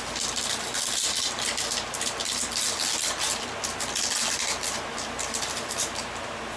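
Trading-card pack's foil wrapper crinkling and tearing open by hand: a quick run of crackly rustles over several seconds, loudest in two spurts, dying away near the end.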